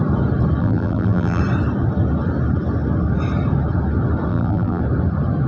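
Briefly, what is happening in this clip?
Steady rumble of road and engine noise inside a moving vehicle's cabin, even in level throughout.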